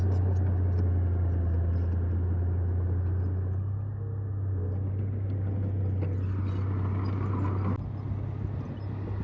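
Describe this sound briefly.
Heavy diesel engine of earthmoving machinery running with a steady low drone.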